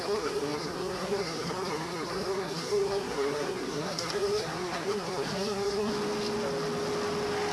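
Interior noise aboard a MAN articulated trolleybus under way, heard on an old cassette tape recording: a steady, loud rumble with a constant hum, and a faint tone rising slightly about two-thirds of the way through.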